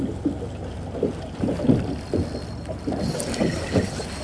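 Choppy water lapping and slapping against the hull of a small open motor boat in irregular low splashes, with a faint high hiss joining about three seconds in.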